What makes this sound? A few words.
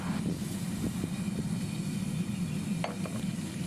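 pouring sand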